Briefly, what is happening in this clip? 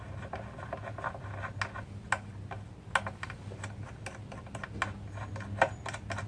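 Ratchet wrench with a socket extension being worked on a bolt.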